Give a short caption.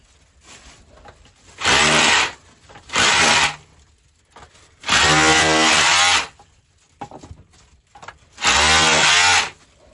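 Makita cordless hammer drill with a chisel bit hammering into clay and soft rock in short runs.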